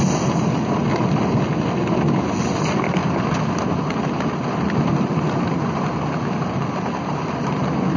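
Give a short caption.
Rolling thunder over steady heavy rain.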